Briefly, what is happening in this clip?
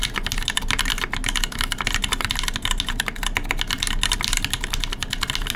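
Mechanical keyboard with lubed Kailh NK Cream switches on a full aluminium plate, under GMK keycaps, being typed on fast and steadily.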